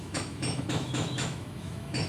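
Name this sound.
metal tapping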